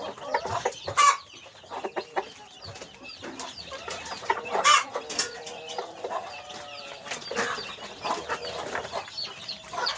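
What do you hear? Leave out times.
A flock of domestic hens clucking and calling continuously, many short overlapping calls. A few sharp knocks stand out.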